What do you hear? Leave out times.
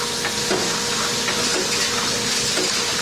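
Intermittent lid plugging machine running: a steady hiss and hum with a regular clicking cycle.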